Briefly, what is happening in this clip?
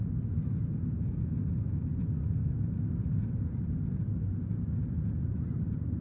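Steady low roar of a Boeing 737's engines and the rushing air heard inside the passenger cabin as the airliner climbs after takeoff.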